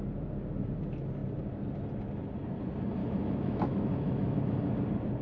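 Hino truck's diesel engine and road noise heard from inside the cab, a steady low hum as the truck rolls slowly in heavy traffic. There is one brief click about two-thirds of the way through.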